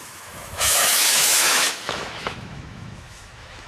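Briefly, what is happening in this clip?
A Klasek 65 g skyrocket launching.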